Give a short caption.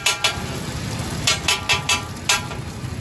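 Metal spatula chopping a tikki and onions on a flat steel tawa.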